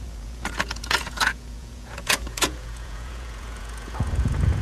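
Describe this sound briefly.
After a moment of dead silence, a few light metallic clinks and jingles sound over a steady low hum.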